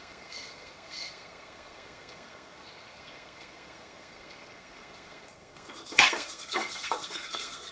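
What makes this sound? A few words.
toothbrush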